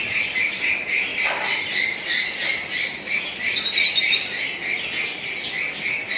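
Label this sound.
birds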